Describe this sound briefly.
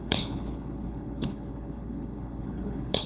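Spyderco Native Chief folding knife being opened and closed by hand.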